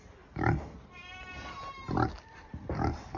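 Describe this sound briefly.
Pigs grunting in quick short grunts.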